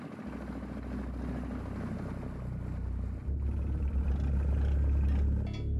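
Boat engine running steadily with a low hum, growing louder about three and a half seconds in.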